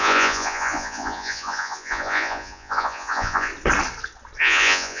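Pot of chicken curry simmering on the stove: faint bubbling with small irregular pops. A brief soft whoosh comes near the end.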